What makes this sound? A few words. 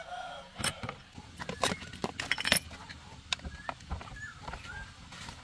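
metal tools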